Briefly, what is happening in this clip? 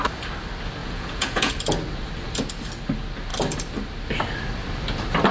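Hand tools clicking and rattling in the air-cooled Volkswagen Beetle engine's bay, with a spark plug socket and ratchet working the plugs: irregular clusters of short metallic clicks and clatters.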